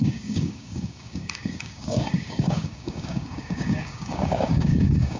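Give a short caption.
Soft, irregular hoofbeats of a Dutch harness horse mare and her foal trotting loose over grass.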